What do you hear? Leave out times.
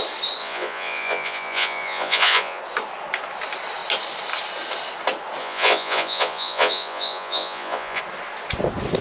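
Hand-driven screws being turned into the plastic starter housing of a Stihl MS 462 C chainsaw: scattered clicks and taps of the tool against the screws and housing.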